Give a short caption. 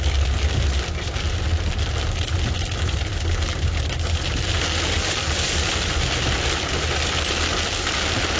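Inside a car driving on a wet road in rain: a steady low engine and road rumble.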